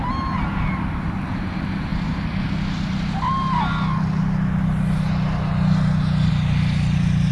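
Two short trumpeting calls from common cranes, about half a second and three and a half seconds in, over the steady drone of road traffic that swells near the end.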